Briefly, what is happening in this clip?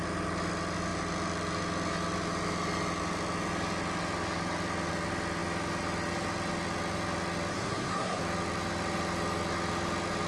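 Ride-on laser screed's engine running steadily as it levels fresh concrete, with a constant mechanical drone and whine.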